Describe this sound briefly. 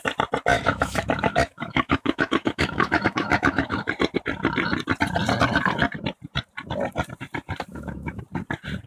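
Pigs grunting in long runs of rapid, rhythmic grunts with short pauses between them: a boar courting a sow that is not receptive.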